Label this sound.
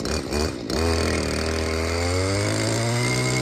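brush cutter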